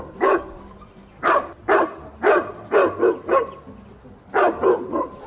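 Recorded dog barking played through a loudspeaker as a fake dog: about a dozen short, sharp barks in irregular groups, with a quick rattle of clicks near the end.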